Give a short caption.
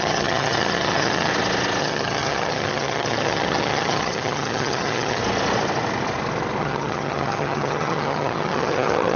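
Farm loader's engine running steadily as its hydraulic bale grab clamps and lifts a round bale of haylage.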